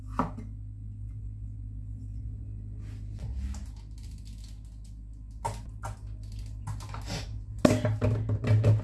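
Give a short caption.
Chinese cleaver chopping shallots, garlic and ginger on a wooden cutting board.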